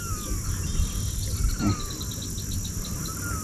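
Steady high insect buzzing, with a bird giving short falling whistles about once a second and a quick run of ticks around the middle. A low rumbly noise lies underneath, with a soft knock about one and a half seconds in.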